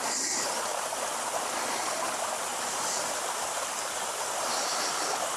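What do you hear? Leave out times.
A small woodland stream running with a steady rushing babble, with a few brief soft hisses over it.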